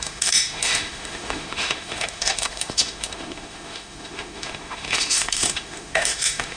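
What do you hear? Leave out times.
Scattered light clicks and small metallic clinks from hands fitting a handlebar switch housing and its wiring onto a motorcycle's handlebar.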